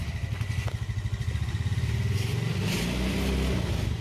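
A motorcycle engine running loud and close. Its pitch rises and falls back once, past the middle, before it eases off near the end.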